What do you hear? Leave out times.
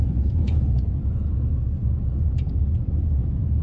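Steady low rumble of a moving vehicle heard from inside it.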